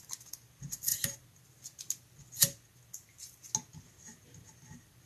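Blue painter's tape being picked at and peeled off a wooden rifle stock: faint, scattered crackles and ticks, the sharpest about halfway through.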